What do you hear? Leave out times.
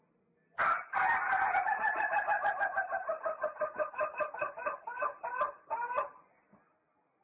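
A white rooster crowing.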